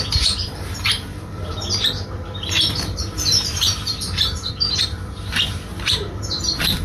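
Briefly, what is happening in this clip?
Young lovebird chick giving many short, high chirps.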